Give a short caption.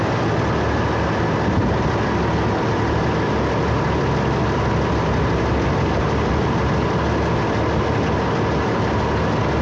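Heavy diesel engine idling steadily, a low rumble with a steady whine over it.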